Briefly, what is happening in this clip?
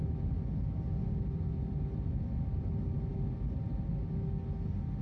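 Cabin sound of an Airbus A320-232's IAE V2500 engines at idle on the taxiway, heard from a window seat over the wing: a steady rumble with a hum.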